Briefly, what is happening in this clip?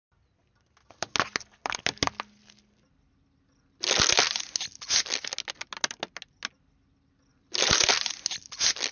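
A car tyre slowly crushing objects one after another on asphalt: several bursts of cracking and crackling, among them a plastic water bottle collapsing. Later come a few short rising squeaks as a rubbery toy ball is squashed.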